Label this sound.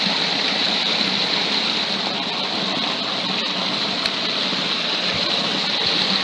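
stream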